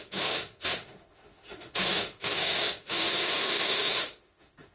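Power driver running a nut-driver socket, spinning a bolt out of a riding mower's transaxle. It goes in a string of short bursts, then one longer run of over a second.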